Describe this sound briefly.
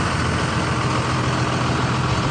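Cummins ISB 5.9-litre inline-six turbo diesel of a Ford F800 truck running steadily.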